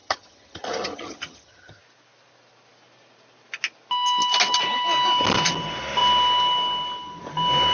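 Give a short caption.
A run of clicks and knocks of keys and getting into a BMW roadster.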